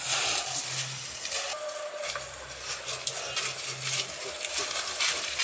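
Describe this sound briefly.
Footsteps and rustling in dry leaves and grass as a person moves through undergrowth.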